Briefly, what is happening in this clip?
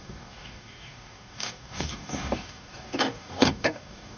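Irregular knocks, clunks and scrapes as a Bose amplifier and its mounting cradle are worked into place behind a car's glove box.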